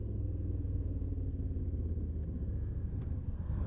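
Cruiser motorcycle engine running steadily while riding at road speed, heard from the rider's seat, its pitch easing down slightly over the first couple of seconds.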